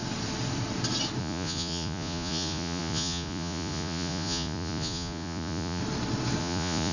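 Metal wok turner scraping and tossing sliced onions in a stainless steel round-bottom wok, the onions sizzling in the hot pan. The scrapes come irregularly, about one or two a second, with fewer near the end.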